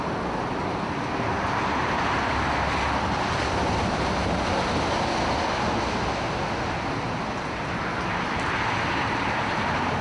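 Steady rushing noise of traffic, even and unbroken, with no distinct events.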